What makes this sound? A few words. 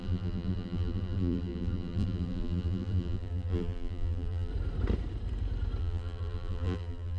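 motorcycle engine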